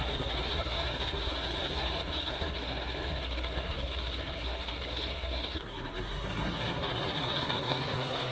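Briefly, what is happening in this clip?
New Holland L85 tractor's turbo diesel engine running under load, driving a PTO-driven two-stage snowblower that is throwing wet snow.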